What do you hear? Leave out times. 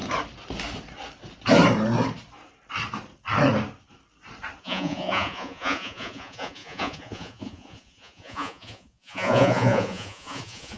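German shepherds fighting, growling and snarling in several short bursts.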